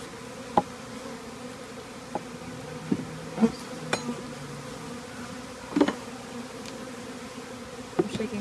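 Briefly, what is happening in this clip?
Honey bees buzzing steadily around an open hive during a package installation.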